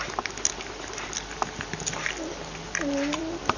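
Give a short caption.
18-day-old rough collie puppies mouthing and nibbling at each other's faces, making scattered small wet smacks and clicks.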